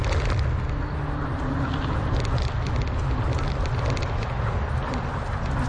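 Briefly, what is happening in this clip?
Mountain bike rolling fast along a dirt trail, with a steady low wind rumble on the action camera's microphone and tyre noise.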